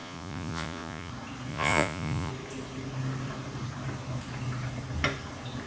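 A metal spoon knocking against a stainless steel pot three times as broth is scooped out, the loudest knock about one and a half seconds in, over a low steady hum.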